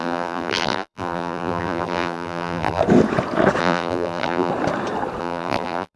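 Calm sea water lapping and sloshing against rocks. Two sharp clicks come about half a second in, the second the loudest sound, with a few fainter clicks later.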